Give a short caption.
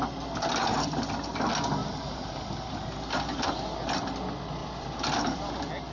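Doosan DX140W wheeled excavator's diesel engine and hydraulics running steadily while the bucket scrapes and levels soil.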